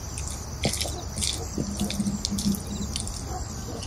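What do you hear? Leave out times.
Crumbly rice-flour dough being mixed in a glass bowl: faint, scattered scrapes and soft clicks over a steady faint high hiss.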